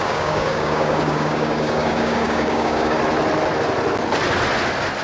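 Small bubble-canopy helicopter's engine and rotor running steadily with a constant hum. About four seconds in, a harsher rushing noise takes over as the helicopter loses control and tips over, and the sound falls off near the end.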